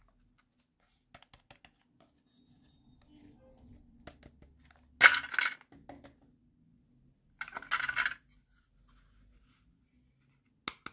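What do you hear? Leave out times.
Small plastic and wire miniature toys handled by hand: scattered light clicks and knocks.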